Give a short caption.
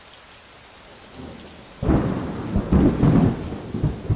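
Steady rain hiss fading in.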